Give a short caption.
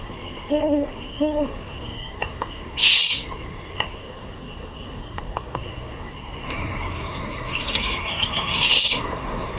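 Great horned owls at the nest.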